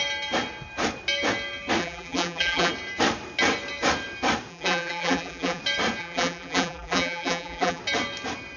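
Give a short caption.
Tweetsie Railroad No. 12, a coal-fired 1917 Baldwin 4-6-0 narrow-gauge steam locomotive, pulling away with its train.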